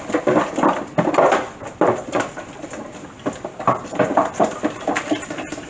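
Whisk beating a thick flour-and-beer batter in a plastic container: irregular clacks and taps as the wires hit the container's sides, with wet slapping of the batter in between.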